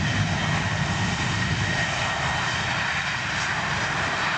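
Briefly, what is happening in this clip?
Jet airliner engines at takeoff power on the runway, a loud steady roar.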